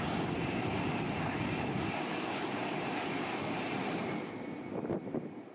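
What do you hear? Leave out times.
Two N700-series Shinkansen bullet trains passing at high speed one after the other, each a loud rush of wheel and air noise. The first fades.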